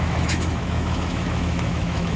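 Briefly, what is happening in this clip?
Diesel engines of a tractor and an Isuzu dump truck running under load as the tractor pulls the truck through mud.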